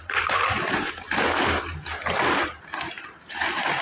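Gift-wrapping paper rustling and tearing in a series of irregular bursts as a present is unwrapped by hand.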